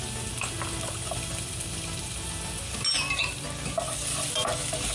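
Chopped garlic sizzling in hot oil in a nonstick pot, sautéing before it browns. From about three seconds in, a wooden spatula stirs it, scraping and tapping against the pan in a series of sharp clicks.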